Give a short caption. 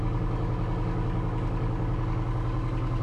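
Inboard marine diesel engine idling: a steady, loud low drone with a fast, even pulse.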